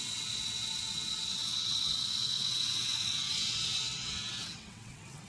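Permanent-makeup tattoo pen running with a steady high-pitched buzzing whine. It switches off near the end.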